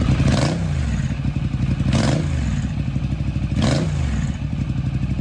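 Ducati L-twin motorcycle engine idling with a rapid, uneven beat, blipped four times in short rises and falls of revs about every second and a half.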